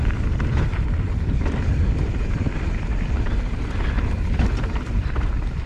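Mountain bike riding fast down a loose gravel trail: tyres rumbling and crunching over the stones with wind buffeting the microphone. High-pitched crunching eases slightly near the end.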